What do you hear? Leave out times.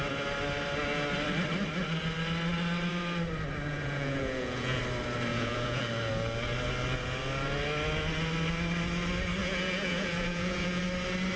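Club100 115cc TKM two-stroke kart engine, heard close up from the kart's own seat, running hard at high revs. Its pitch rises and falls with the throttle, dropping several times as the kart slows and climbing again as it accelerates away.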